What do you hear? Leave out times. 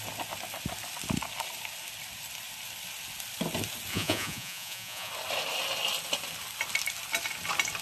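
Cauliflower and potato pieces sizzling as they fry in a metal wok, with a steady hiss and a flat metal spatula scraping and knocking against the pan now and then as the pieces are stirred.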